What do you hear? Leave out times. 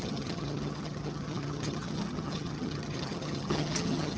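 Vehicle driving along an unpaved dirt road: a steady rumble of tyres and engine heard from inside, with occasional knocks and rattles from bumps in the surface.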